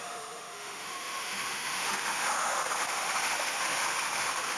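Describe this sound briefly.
Model railway diesel locomotives and coaches running along the track, a steady mechanical running noise of motors and wheels.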